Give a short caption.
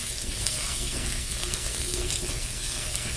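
Diced onion frying faintly in oil in a nonstick wok, a low sizzle with soft scrapes and taps from a silicone spatula stirring it around the pan.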